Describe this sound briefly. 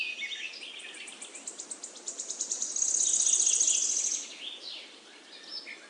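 Nature ambience of many small birds chirping and trilling over a steady background hiss.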